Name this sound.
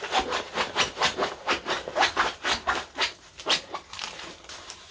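canvas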